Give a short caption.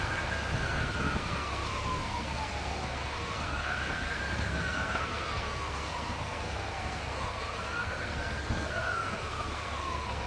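Emergency vehicle sirens.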